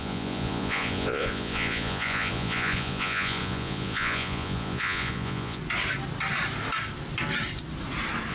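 Char koay teow sizzling in a wok while a metal spatula scrapes and clinks against the wok in short, irregular strikes, as the noodles are scooped up onto a plate.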